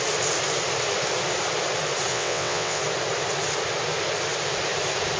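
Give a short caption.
Steady, unbroken rush of rough sea surf breaking and washing on a shingle beach.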